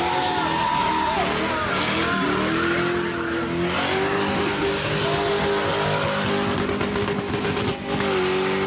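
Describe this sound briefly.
Car engine revving up and down again and again as the car spins donuts, its rear tyres squealing and spinning on the pavement, with voices from onlookers underneath.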